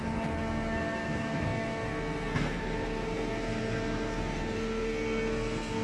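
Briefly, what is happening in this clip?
Waste-paper baler machine running.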